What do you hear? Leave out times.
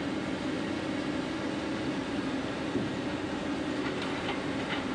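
Diesel engine of heavy logging equipment running steadily, an even drone with a constant hum and no change in pitch.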